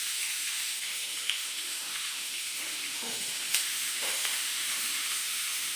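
Chopped onions sizzling in hot oil in a pan with tempered mustard seeds, cumin and dals, stirred with a spatula. A steady frying hiss, with a few light clicks of the spatula on the pan.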